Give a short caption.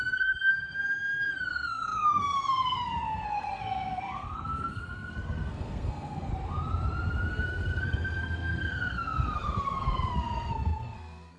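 Low rumble of street noise.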